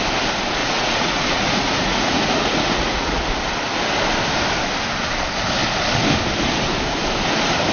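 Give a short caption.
Small sea waves breaking and washing in the shallows, a steady surf noise that eases briefly a few times, with wind buffeting the microphone.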